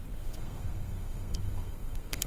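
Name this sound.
clock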